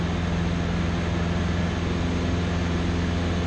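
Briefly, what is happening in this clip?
Cessna 150's four-cylinder Continental O-200 engine and propeller in cruise, heard from inside the cockpit as a loud, steady low drone with a few constant tones over it.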